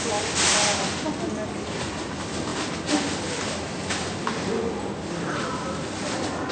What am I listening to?
People are shopping in a supermarket. You hear plastic bags, the beeping of the cash register, people talking, someone is handling boxes.
Recorded in Köniz, Switzerland at a Migros.